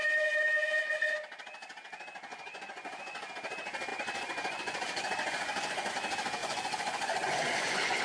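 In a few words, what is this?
steam train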